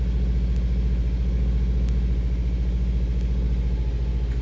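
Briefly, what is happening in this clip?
2015 Kawasaki Ninja 300 SE's parallel-twin engine idling steadily on a rear stand, run to warm it up before winter storage.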